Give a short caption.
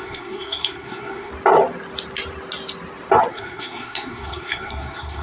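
Notebook paper handled, folded and creased by hand, giving a few short, sharp crackles and taps.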